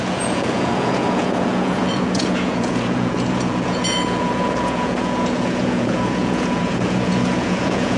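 Fire engines idling: a steady low diesel hum with a faint high steady tone that comes and goes.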